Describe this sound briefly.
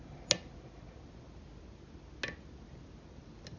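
Sharp metal clicks of a lock pick and tension wrench working the sliders of a Kwikset SmartKey Gen 1/2 lock cylinder: about nine clicks at uneven intervals.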